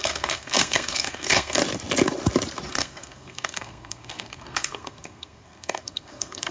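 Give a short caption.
A foil trading card pack being torn open and crinkled by gloved hands.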